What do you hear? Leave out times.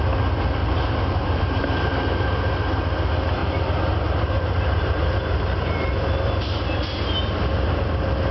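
Amtrak GE Genesis diesel locomotives rolling slowly past with a steady engine rumble.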